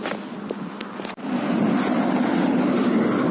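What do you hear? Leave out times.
Outdoor street noise: a few light clicks.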